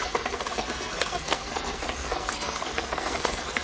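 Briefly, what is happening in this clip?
Rain pattering on the cover of a succulent house hung on a balcony railing: a dense, steady patter of many drops.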